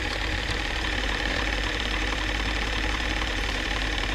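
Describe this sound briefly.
Film projector running: a steady, fast mechanical clatter over a constant low hum.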